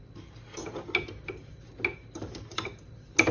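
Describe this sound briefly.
Hard plastic clicking, knocking and rattling as the pump housing of a Zodiac TX35 robotic pool cleaner is twisted and worked loose from its body. Scattered knocks come first.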